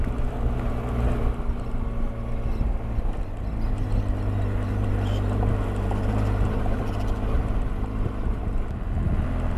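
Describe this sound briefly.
Benelli motorcycle engine running steadily under way on a gravel road, with road and wind noise around it.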